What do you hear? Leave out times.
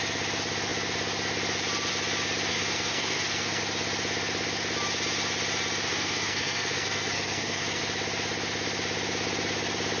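Sawmill band saw running steadily with a low machine hum while sawing a log into beams.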